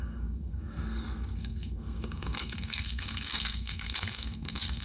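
Foil wrapper of a Topps Opening Day baseball card pack crinkling and tearing as it is pulled open by hand, a dense crackle that starts about two seconds in.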